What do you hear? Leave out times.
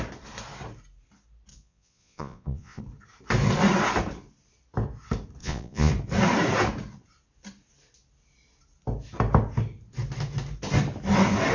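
Antique wooden plough plane cutting a groove along a board's edge.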